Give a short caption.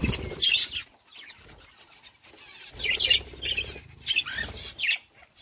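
A flock of budgerigars chirping and chattering in short, high, overlapping calls.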